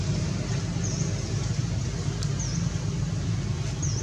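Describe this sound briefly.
Steady low rumble like distant road traffic.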